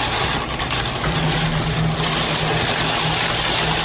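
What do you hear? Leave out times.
A few small crackles of the parchment paper lining around a baked sponge cake as it is handled.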